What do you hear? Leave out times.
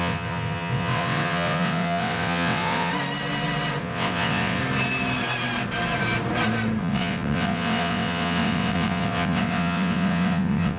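Porsche 911 GT3 R race car's flat-six heard from inside the cockpit, held at low, steady revs while the car creeps along at low speed.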